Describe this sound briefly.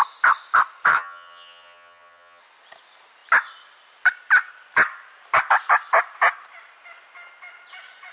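Turkey yelping.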